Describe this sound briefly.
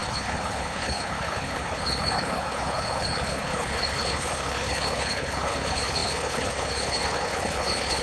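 Engine of a small parade tractor running steadily.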